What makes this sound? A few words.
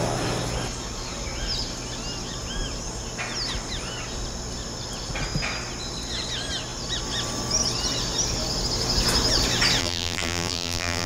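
birds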